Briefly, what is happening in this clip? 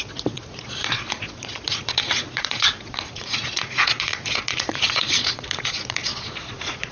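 Siamese cat eating soft wet cat food: quick, small, wet chewing clicks and smacks coming in irregular bursts.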